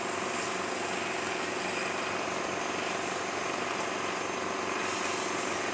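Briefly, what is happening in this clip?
Steady whir and hiss of a running flame photometer, its burner lit and the nebulizer drawing sample up the capillary.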